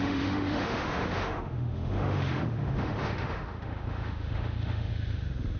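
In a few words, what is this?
dirt bike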